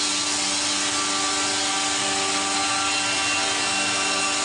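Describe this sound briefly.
Twin horizontal circular saw blades of a KP58 sawmill, driven by electric motors, running through a log: a loud, steady whine with several tones and a strong hiss.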